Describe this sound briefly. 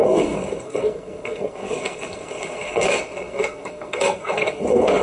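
Kitchenware handled off to the side.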